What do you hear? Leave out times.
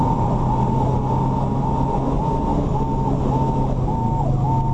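Cab interior of a 1992 Saulsbury Simon/Duplex fire engine under way: the engine drones steadily under road noise.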